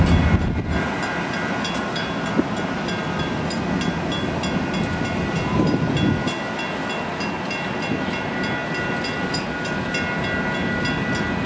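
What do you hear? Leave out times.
Union Pacific GE C44-9W diesel locomotives passing.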